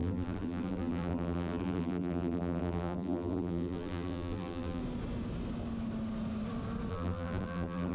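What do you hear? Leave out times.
Sport motorcycle engine running hard on the move, its pitch falling and rising again several times as the rider eases off and accelerates through the bends. Heavy wind noise on the helmet-mounted microphone.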